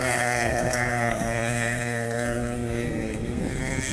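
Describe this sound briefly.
Ford Fiesta rally car's engine driving at speed on a gravel forest stage.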